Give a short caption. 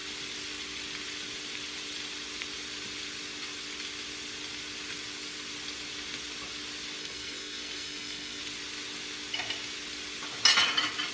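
Eggs frying in a skillet, a steady sizzle under a low hum, with scattered clinks and knocks of dishes and utensils.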